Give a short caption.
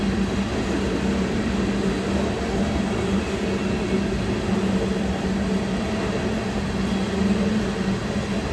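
Empty ethanol tank cars of a freight train rolling steadily past.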